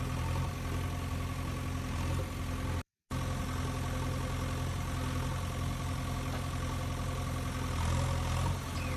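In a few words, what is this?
engine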